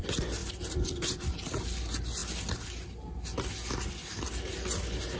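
1987 Topps cardboard baseball cards being flipped through by hand, with faint, irregular soft ticks and rustles as the cards slide over one another.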